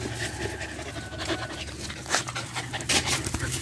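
Dogs panting, with a few short sharp clicks over a low steady hum.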